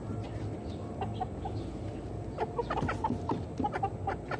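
Chickens clucking, with a quick run of short clucks in the second half.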